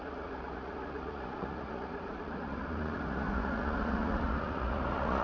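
Car engine and road noise heard from inside the cabin as the car creeps forward in slow traffic. The sound grows louder from about halfway through, with a low steady hum for a couple of seconds and a louder rushing swell at the very end.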